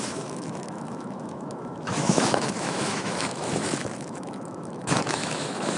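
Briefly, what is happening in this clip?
Handling noise from a phone put away and covered.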